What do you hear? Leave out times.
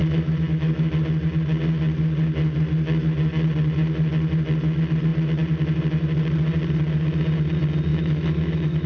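Quadcopter's electric motors and propellers running with a steady, loud buzzing hum, heard close up from a camera mounted on the aircraft.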